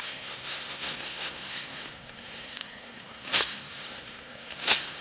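Smouldering peat and brush fire crackling faintly over a low hiss, with two louder rustling strikes about three and four and a half seconds in.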